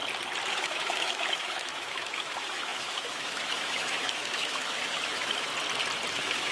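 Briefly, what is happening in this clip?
Pork tomahawk steak sizzling over charcoal in a small folding camp stove: a steady hiss dotted with fine crackles and pops from the fat and coals.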